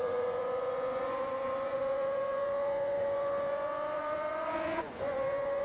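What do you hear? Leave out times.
Kawasaki Ninja ZX-10R inline-four engine heard from the rider's seat under steady acceleration.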